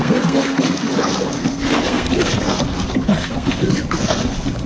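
Kayak being paddled on calm water: the double-bladed paddle's blades dipping in with irregular splashes and drips.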